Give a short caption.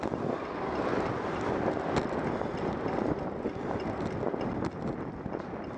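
Wind rushing over a bicycle-mounted camera's microphone while riding, mixed with tyre and road noise, with scattered sharp clicks from the mount over bumps.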